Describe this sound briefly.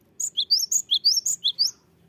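Cinereous tit (gelatik batu) singing.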